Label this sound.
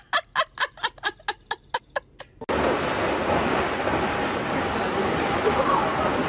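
laughter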